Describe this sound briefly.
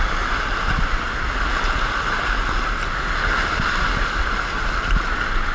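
Glacial river whitewater rushing and churning steadily around an inflatable raft running through rapids, with a constant low rumble and a few dull knocks.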